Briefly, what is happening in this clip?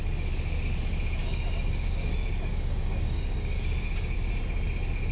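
Volvo B9TL double-decker bus's Euro 3 diesel engine and road noise heard from the upper deck while under way: a steady low rumble. A high, pulsing chirp comes and goes over it.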